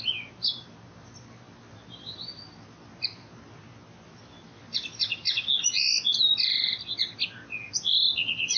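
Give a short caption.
Common linnet singing.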